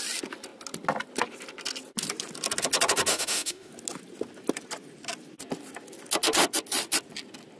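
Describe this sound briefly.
Hand ratchet clicking in quick runs, with metal clinks, as the radiator mounting bolts are backed out.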